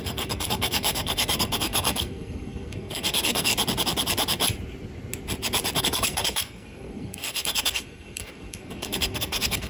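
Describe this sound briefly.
Needle file rasping across the cut end of a 12-gauge fine silver wire ring in about five bursts of quick, short strokes with brief pauses between. The ends are being filed flat so they butt together without a gap, ready for fusing.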